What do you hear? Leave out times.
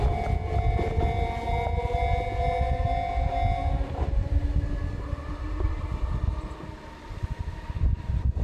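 Chikuho Electric Railway electric train pulling away: the motor whine rises steadily in pitch as it gathers speed, over a rumble and clatter of wheels on the rails.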